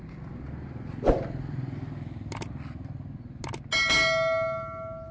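A sharp knock and a few light clicks, then a metal object struck about three and a half seconds in, ringing with a clear bell-like tone that fades over about a second and a half, over a low steady hum.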